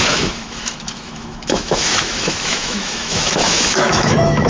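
Plastic bags and paper rustling and crinkling as a grabber tool pokes through trash in a dumpster, with a few sharp clicks a little under two seconds in and denser crinkling near the end.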